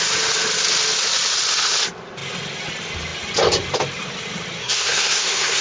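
MIG welding arc crackling as casters are welded onto a steel dolly frame: two bursts of about two seconds each, the second starting about four and a half seconds in, with a few light clicks in the gap between them.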